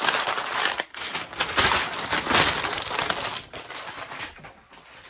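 Sheets of paper being gathered up and crumpled by hand: a dense crinkling for about three seconds that then turns to softer rustling and trails off.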